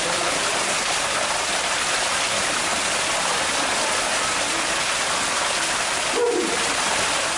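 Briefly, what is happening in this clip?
A small artificial waterfall splashing steadily as it falls from a rock ledge into a pool.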